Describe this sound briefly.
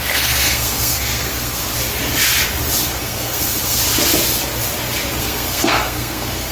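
A long-handled brush scrubbing stone steps in scattered scraping, swishing strokes.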